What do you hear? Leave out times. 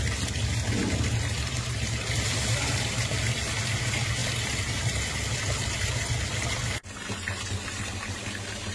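Tap water running and splashing into a steel pot of rice, with the swishing of hands rubbing the rice grains in the water to rinse them.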